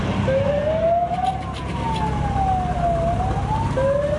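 A siren wailing, its pitch sliding up, then down over a couple of seconds, then up again. Under it runs a steady low drone of a light aircraft's engine.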